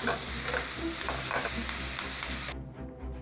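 Sliced vegetables sizzling in a hot pan while being tossed with wooden spatulas, which knock against the pan over and over. The sizzle stops abruptly about two and a half seconds in, leaving a few quieter knocks.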